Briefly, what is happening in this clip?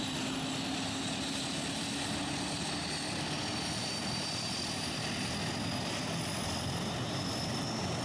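Lockheed Hercules's Allison turboprop engines running on the ground during engine startup, propellers turning. A high turbine whine rises slowly in pitch through most of the stretch as an engine spools up, over steady propeller and engine noise.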